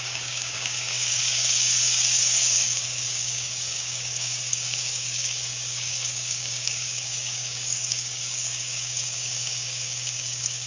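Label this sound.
deep frying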